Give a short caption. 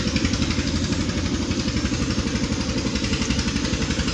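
An engine or motor running steadily, its speed unchanging throughout.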